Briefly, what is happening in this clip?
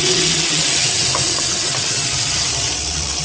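Small electric motors of a Huina 580 RC excavator whirring in stop-start bursts as the boom and bucket move, with a thin whine in some bursts and a couple of light clicks.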